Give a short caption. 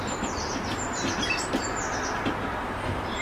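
Small songbirds chirping: bunches of short, high, falling notes repeated again and again.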